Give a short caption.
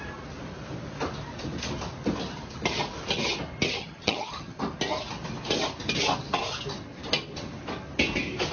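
Metal ladle scraping and clanking against a wok and plates as a stir-fry is scooped out and served.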